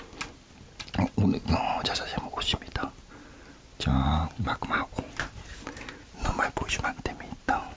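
A person whispering and muttering quietly in short broken phrases, with scattered small clicks between them.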